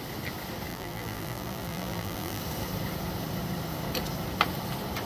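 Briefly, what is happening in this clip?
A steady low rumble like an idling engine, with scattered sharp metallic clinks as aluminium pot lids and pans are handled on the stoves.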